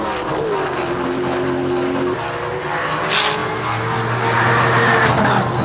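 Tuned twin-turbo Nissan GT-R racing past at speed, its engine note falling in pitch as it goes by. There is a short sharp hiss about three and a half seconds in.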